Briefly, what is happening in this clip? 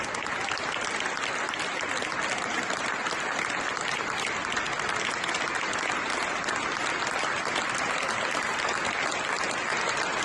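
Audience applauding, a dense, steady patter of clapping.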